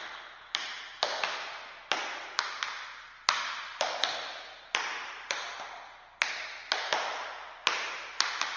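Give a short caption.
Tap shoes' metal taps striking a wooden board in repeated shuffle steps.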